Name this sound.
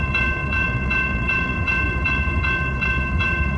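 crossing bell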